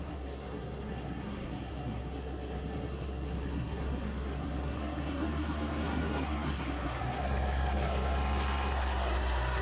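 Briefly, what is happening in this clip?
Four-wheel-drive dual-cab ute driving along a dirt track toward and past, its engine and tyre noise growing steadily louder as it approaches.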